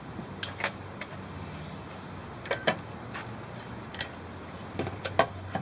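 Irregular metal clinks and taps of a four-way cross lug wrench fitting onto lug nuts and spinning them down on the wheel studs of an alloy wheel, with a few brief ringing clinks.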